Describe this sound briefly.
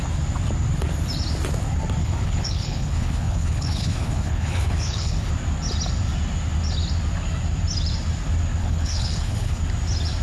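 Outdoor ambience.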